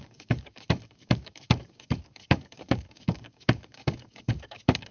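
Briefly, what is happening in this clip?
A man's bare feet walking on a creaky rug.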